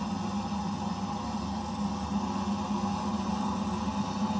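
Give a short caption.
Compressed air hissing through a DIY siphon-nozzle waste-oil burner as it fires, with a steady hum underneath; the flame is still burning very smoky.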